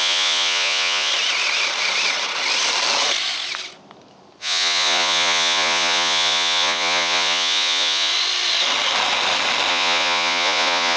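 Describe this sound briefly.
Battery-powered 6-inch mini chainsaw, 24 V, running and cutting through a tree branch. Its motor whine wavers in pitch under load.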